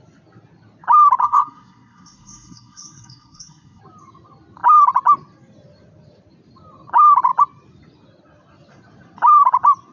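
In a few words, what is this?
zebra dove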